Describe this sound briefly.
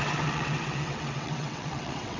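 AKAS intercity coach's diesel engine running as the bus drives off, a steady low hum under a rushing noise that fades as the coach moves away.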